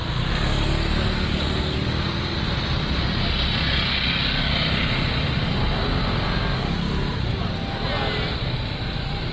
Minsheng Rd., Hsiao Liouciou Island - Walking in the street
Walking in the street